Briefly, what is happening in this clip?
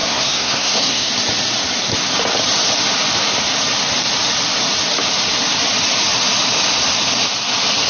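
Ground-beef hamburger patties sizzling steadily on a hot electric griddle at about 350–375 °F, with a few faint pops.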